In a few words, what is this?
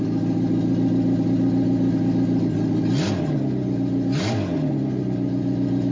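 car engine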